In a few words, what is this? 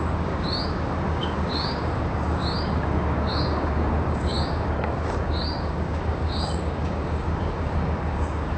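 bird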